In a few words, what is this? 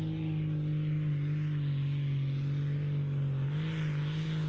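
tractor engine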